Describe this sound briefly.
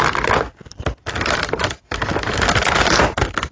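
A doll box's packaging being opened by hand: plastic and cardboard crinkling, rustling and tearing, with rapid clicking and rattling, in stops and starts.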